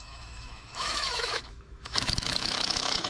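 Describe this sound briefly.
Power screwdriver driving screws in three bursts.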